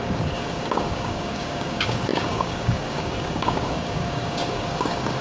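Tennis shoes landing and pushing off on a hard court during walking lunges: a few sharp, irregular taps and short scuffs. A faint steady hum runs underneath.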